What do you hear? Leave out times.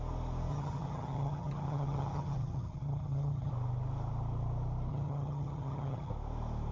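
Polaris Sportsman 500 quad's single-cylinder four-stroke engine running under way on a trail, its note rising and falling with the throttle.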